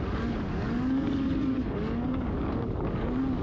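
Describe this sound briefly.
Arctic Cat mountain snowmobile engine revving up and down again and again while riding through deep powder snow.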